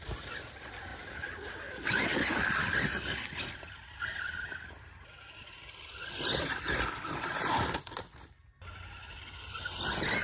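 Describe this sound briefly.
Axial Wraith RC rock racer's electric motor and geartrain whining as it drives over snow, leaves and a snow-covered log, first in several loud bursts with sudden breaks between them.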